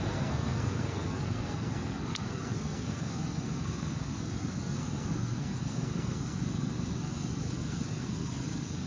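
Steady low rumbling background noise, even throughout, with a single sharp click about two seconds in.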